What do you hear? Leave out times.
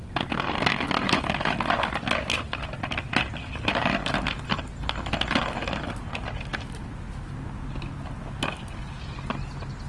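Two whippets mouthing and batting a plastic hamster-ball toy across concrete.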